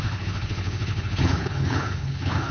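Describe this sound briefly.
Suzuki GSX250R parallel-twin engine breathing through an Arrow Pro Race exhaust, run indoors.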